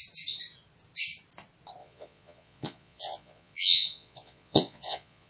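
Plastic bottle of white glue being squeezed upside down: a string of short, high, hissing spurts as air and glue sputter from the nozzle, with a few sharp clicks of the plastic.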